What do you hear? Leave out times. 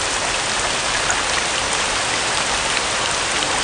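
Soundscape of steady falling rain: an even hiss with scattered small drop ticks, unchanging throughout.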